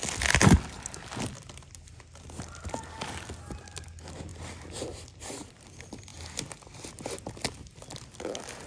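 A knife cutting and scraping through a parcel's plastic wrapping and packing tape, with irregular crinkling and tearing of the plastic; the loudest crackle comes just under half a second in.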